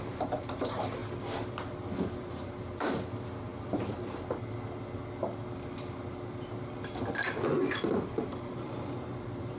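Hand tools and parts clicking and clattering against metal engine components in a car's engine bay, irregular and without rhythm. There is one sharp knock about two and a half seconds in and a short burst of louder clatter near the end.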